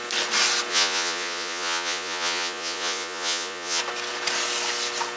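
Paper towel rustling and rubbing in quick strokes as the top of a motorcycle engine's cylinder is wiped clean, over a steady hum.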